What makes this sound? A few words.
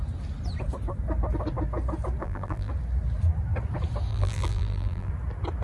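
chicken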